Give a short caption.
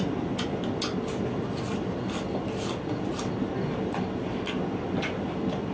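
Close-miked chewing of grilled mutton sekuwa, eaten by hand: irregularly spaced small mouth clicks and smacks over a faint steady hiss.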